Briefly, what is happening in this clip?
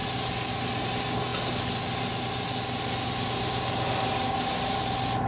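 Airbrush spraying paint.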